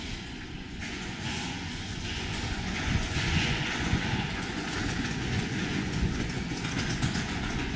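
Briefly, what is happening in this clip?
A train running on the tracks: a steady low rumble.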